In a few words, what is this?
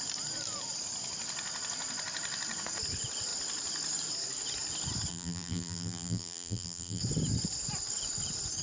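insects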